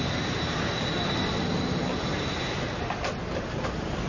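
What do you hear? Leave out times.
Steady street traffic noise.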